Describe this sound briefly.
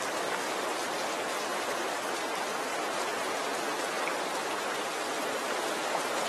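Steady rain ambience: rain falling and pattering evenly, with faint scattered drop ticks.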